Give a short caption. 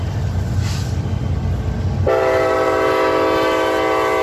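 Multi-tone air horn of a BNSF SD70ACe diesel locomotive sounding two long blasts.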